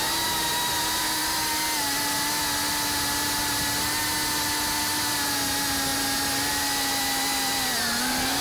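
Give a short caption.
Brushless motors and propellers of an FPV quadcopter whining as heard from its onboard camera, over a steady hiss.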